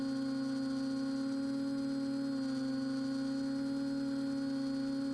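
TBS Discovery quadcopter's four brushless motors and propellers whining at a loud, steady pitch in cruising flight, picked up by the camera mounted on the craft itself.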